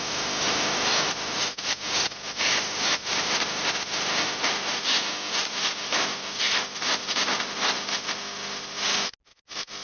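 Boeing Model 360 tandem-rotor helicopter flying close by: a rushing rotor noise that rises and falls in quick, irregular gusts, cutting off about eight and a half seconds in.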